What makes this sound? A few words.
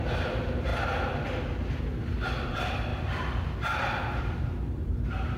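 breathing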